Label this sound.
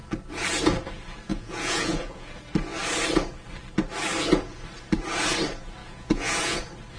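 leather edge rubbing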